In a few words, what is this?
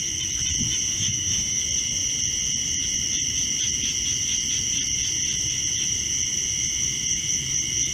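insects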